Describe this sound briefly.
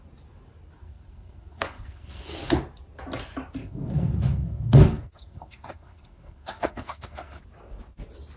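Household items being rummaged through and set down while a nightstand is cleared out: scattered light knocks and rustles.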